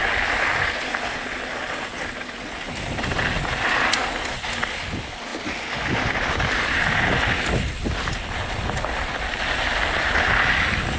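Wind buffeting the microphone: a continuous low rumbling rush that swells and fades, with a hiss and scattered small clicks and rattles over it.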